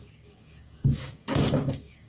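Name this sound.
knife chopping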